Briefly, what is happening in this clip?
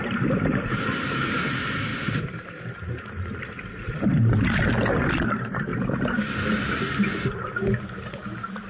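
Scuba diver breathing through a regulator underwater: a short hiss on each inhale.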